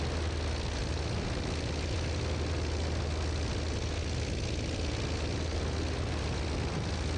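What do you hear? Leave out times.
Legal Eagle ultralight aircraft's engine and propeller running steadily at constant power, with a strong low drone.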